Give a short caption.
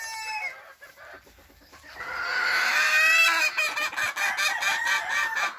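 Gamefowl chickens calling.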